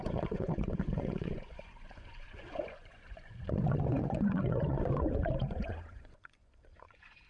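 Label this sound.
pool water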